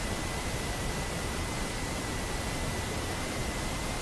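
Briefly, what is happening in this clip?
Steady, loud hiss of microphone static with a thin, steady high-pitched whine in it.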